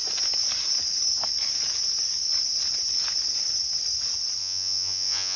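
Steady high-pitched drone of insects in the forest, with a few faint clicks in the leaf litter.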